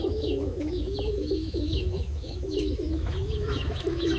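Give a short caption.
Pigeons cooing over and over in low, wavering calls, with small birds chirping high above them and a steady low rumble underneath. A brief thump.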